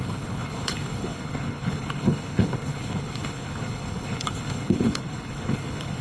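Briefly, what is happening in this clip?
A cat eating a small piece of chicken: faint, irregular clicks and soft knocks of its mouth and teeth working at the food.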